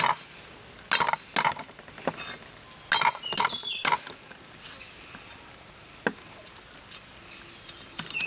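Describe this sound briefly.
Large knife chopping garlic cloves on a thick wooden chopping board.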